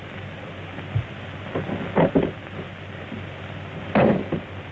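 A few scattered knocks and clunks, the loudest about four seconds in, over a steady hiss.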